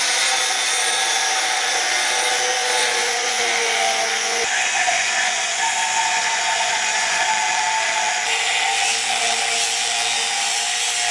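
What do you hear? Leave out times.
Angle grinder with a thin abrasive cut-off disc cutting into the hardened steel of an old file: a steady high whine with grinding hiss.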